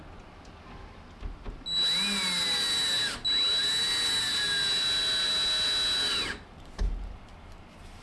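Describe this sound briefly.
Power drill boring a hole through wood for a through-bolt. A short blip comes first.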